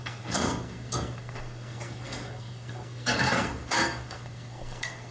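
Hands rolling a thin, freshly baked waffle-cone wafer around a plastic cone form: a few short rustling, scraping strokes, the longest and loudest a little past halfway, over a steady low hum.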